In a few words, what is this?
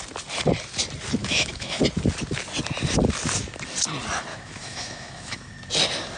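footsteps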